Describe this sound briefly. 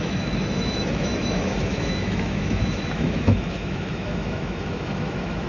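Electric multiple unit standing at a platform, its onboard equipment running with a steady hum.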